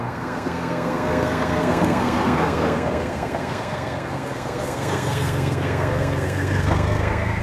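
Escort motorcycle engine running at low speed as it passes close by, growing louder in the second half and peaking about six and a half seconds in, with voices around it.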